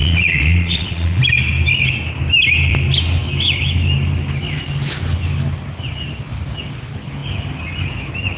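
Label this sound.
bird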